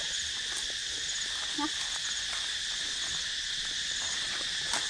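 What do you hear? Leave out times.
Steady, high-pitched chorus of insects buzzing, with soft footsteps and a few faint short chirps.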